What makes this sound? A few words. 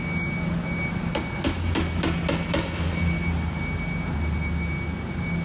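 hammer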